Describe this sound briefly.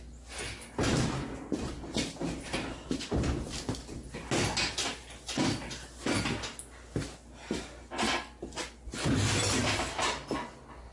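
Irregular metal clunks and knocks, some sharp and loud, as a Ford 5.0 V8 hanging from a shop engine hoist is shifted and eased into a pickup's engine bay.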